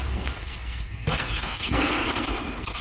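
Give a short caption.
Light clicks and clinking rattles from handling.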